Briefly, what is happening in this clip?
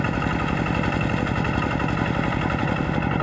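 Kubota RT120 walking tractor's single-cylinder diesel engine running steadily under load as its cage wheels churn through the mud of a flooded rice field.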